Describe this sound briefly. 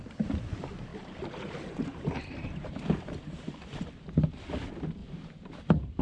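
A kayak paddle dipping and pulling through the water in repeated splashing strokes, with water sloshing around the hull.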